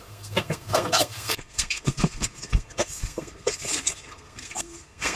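Cardboard monitor shipping box being handled: a quick series of clicks and knocks from its plastic clips and cardboard panels. About five seconds in comes a longer scraping rustle as the outer cardboard sleeve slides up off the packing.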